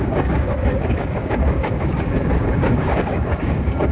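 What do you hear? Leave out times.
Meitetsu 2200 series electric train running, heard from inside the driver's cab: a steady rumble with many quick clicks of the wheels over the rails.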